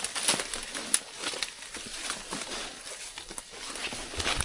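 Footsteps crunching and rustling through leaf litter and undergrowth, with irregular sharp crackles of twigs and leaves, and a low rumble near the end.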